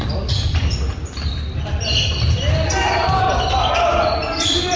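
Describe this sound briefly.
Volleyball rally in a gymnasium: sharp, scattered slaps of the ball being passed and hit, ringing off the hall.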